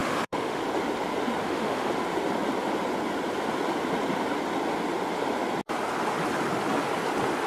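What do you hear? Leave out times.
Swollen, muddy river rushing steadily over rocks.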